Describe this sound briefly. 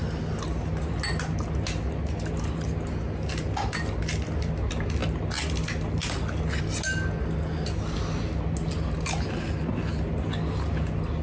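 Scattered small clicks and crackles of crisp gol gappa puris being cracked open and filled, with light taps of fingers and food on a steel plate and bowls, over a steady low hum.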